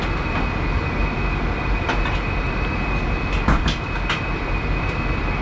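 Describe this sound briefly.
Steady low rumble of commercial kitchen machinery with a thin, steady high whine, and scattered light clicks and knocks of utensils.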